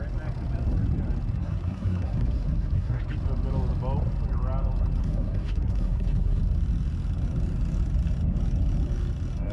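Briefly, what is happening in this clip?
Steady low rumble of a boat running at trolling speed.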